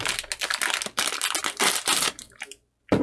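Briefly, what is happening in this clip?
Plastic MRE packaging crinkling and rustling as it is handled and rummaged through, in a run of irregular crackles.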